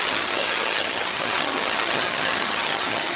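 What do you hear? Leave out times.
Swimming-pool water churning and splashing as a swimmer swims through it: a steady rush of water noise.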